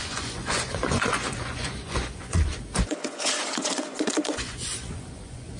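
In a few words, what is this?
fabric handling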